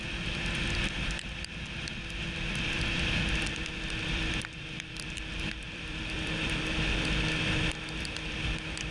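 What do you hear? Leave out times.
Sport motorcycle cruising at a steady speed on a wet road: wind rush over the bike with the engine's even drone underneath.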